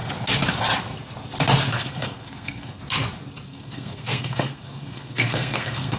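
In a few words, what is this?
pot and ladle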